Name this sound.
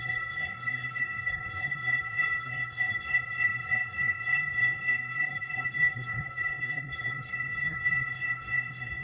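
crossing bell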